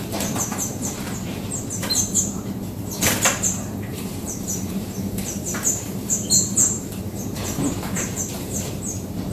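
Caged canaries and finches giving short, high chirps again and again, with a few wing flutters and clicks as they hop between perches.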